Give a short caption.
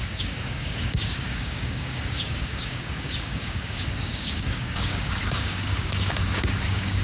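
Soccer ball touched and kicked on a grass field: a few sharp thuds.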